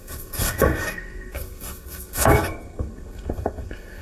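Chinese cleaver slicing fresh ginger root into rounds and striking a wooden cutting board: two distinct chops, the louder one about two and a half seconds in, followed by a few light taps.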